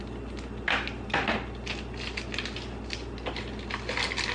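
A frozen acai puree pouch being squeezed and handled over a plastic blender cup: two sharp clicks about a second in, then a run of lighter, irregular clicks.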